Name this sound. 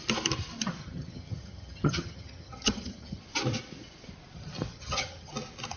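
bedding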